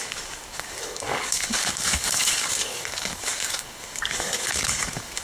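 A dachshund rummaging through dry leaves and grass stems: faint, scattered rustling and crackling of leaf litter, with a louder burst of crackles about four and a half seconds in.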